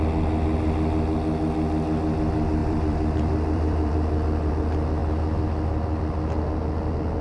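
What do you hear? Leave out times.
Paramotor's Top 80 two-stroke engine and propeller running steadily at cruise power in flight.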